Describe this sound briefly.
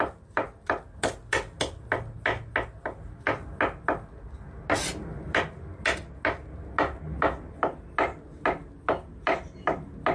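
Kitchen knife chopping hard-boiled eggs on a wooden cutting board.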